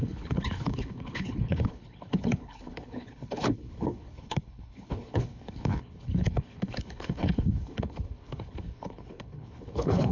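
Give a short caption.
Irregular knocks, bumps and bangs of furniture being handled, carried and loaded.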